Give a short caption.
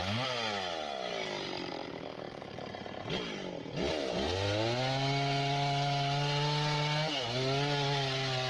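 Stihl 070 two-stroke chainsaw cutting through mahogany logs. Between cuts the engine is revved up and down in quick blips. In two long cuts it holds a steady, lower pitch as the chain bites into the wood under load.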